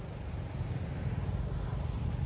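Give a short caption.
A bus driving past on the road.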